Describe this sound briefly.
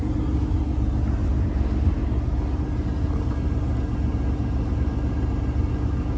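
Peterbilt semi truck's diesel engine idling steadily, a low even rumble heard from inside the cab.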